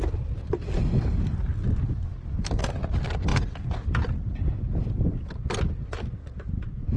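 Hard plastic carrying case of a portable gas camping stove being opened and set up, giving a run of sharp plastic clacks and knocks in the middle, over a steady low rumble of wind on the microphone.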